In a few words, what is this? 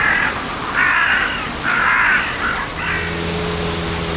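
bird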